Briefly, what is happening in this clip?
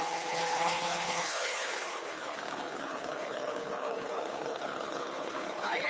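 Two-stroke chainsaw cutting through tree branches.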